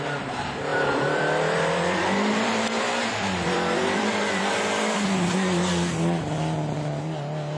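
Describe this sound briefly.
Rally car approaching at speed.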